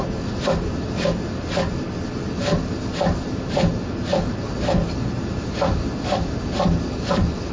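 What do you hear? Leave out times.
Hand-forged Japanese gyuto chef's knife chopping a leek on an end-grain larch wood cutting board.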